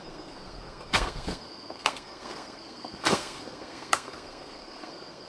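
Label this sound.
knocks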